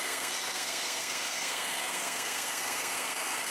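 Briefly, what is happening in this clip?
Yamaha EF2800i inverter generator's single-cylinder four-stroke engine running steadily at its lower economy-mode speed, a quiet even hum. Neither pitch nor level changes.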